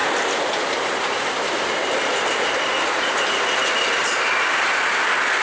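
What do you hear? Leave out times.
Rear autorack cars of an Amtrak Auto Train rolling past on steel rails: a steady running noise from the wheels.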